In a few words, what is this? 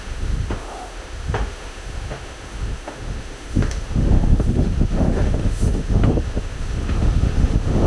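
wind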